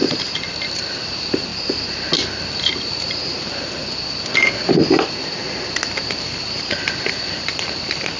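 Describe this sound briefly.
Scattered light clicks and taps of a plastic plug, copper wires and a screwdriver being handled while the wires are fitted under the terminal screws. A steady high insect trill, like crickets, runs underneath.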